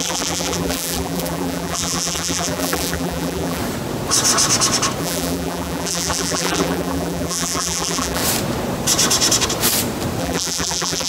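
Pink felt-tip marker scratching faintly on paper as small oval shapes are coloured in: a series of about seven short bursts of quick back-and-forth strokes, with brief pauses between them.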